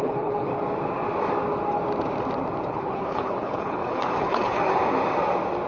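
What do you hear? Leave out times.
Steady engine and road noise heard inside a truck cab moving at highway speed, with a faint even hum.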